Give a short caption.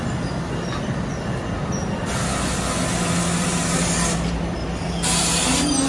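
NJ Transit multilevel passenger coaches rolling along the platform track with a steady rumble and hum of wheels on rail.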